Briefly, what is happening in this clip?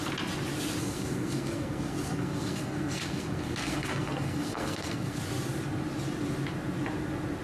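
Pages of a thick paper notebook scrapbook with glued-in photographs being turned by hand.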